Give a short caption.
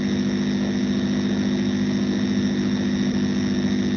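Steady background hum with several high, even tones over a faint hiss: the room tone of the recording, with no other sound.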